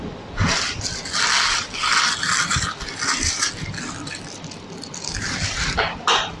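A disposable plastic piping bag rustling and crinkling as it is handled, and scissors snipping off its tip.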